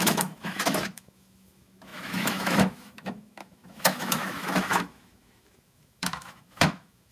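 A CED videodisc caddy being pushed into and drawn back out of the front slot of an RCA SelectaVision SFT100 videodisc player: three stretches of plastic sliding and scraping, then two sharp clicks near the end. This is the disc being loaded, the sleeve pulled out empty and the disc left inside the player.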